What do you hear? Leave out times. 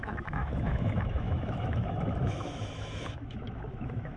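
A diver breathing through a scuba regulator underwater.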